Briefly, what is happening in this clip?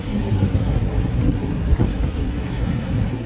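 A small flatbed truck's engine running as it drives past, over a steady low city rumble, with evenly paced footsteps on stone paving ticking through it.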